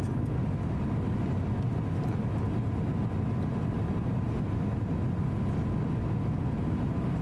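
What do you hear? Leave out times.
Steady low rumble inside the cabin of an Airbus A350-900 on final approach: airflow and its Rolls-Royce Trent XWB engines, with a faint steady high tone over it.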